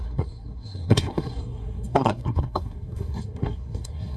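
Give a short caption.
Scattered clinks and knocks of a socket tool and a plastic funnel being handled at a minivan's transmission drain plug, set to drain off excess automatic transmission fluid, over a steady low rumble.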